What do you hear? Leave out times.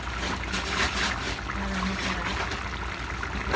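Chicken and potato stew in tomato sauce simmering in a pan on a gas burner, the sauce bubbling and popping in a steady crackle.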